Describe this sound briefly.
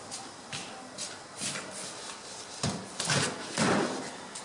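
Scattered clicks and knocks of handling.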